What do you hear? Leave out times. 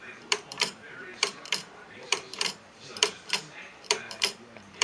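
Escapement of a wooden pendulum wall clock ticking.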